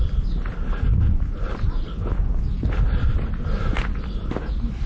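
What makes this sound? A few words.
footsteps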